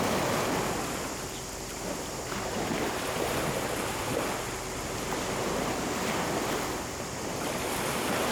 鹽寮漁港, Shoufeng Township - Small fishing port
Small fishing port, Sound of the waves, Very Hot weather
Zoom H2n MS+XY